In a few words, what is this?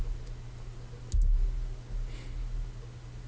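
computer keyboard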